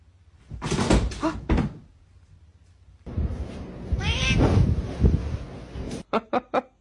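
A cat meowing loudly in two bouts, the first about half a second in and a longer one from about two and a half seconds in. Four quick knocks follow near the end.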